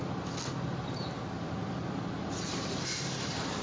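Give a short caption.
Masking tape being peeled off a car's painted door panel.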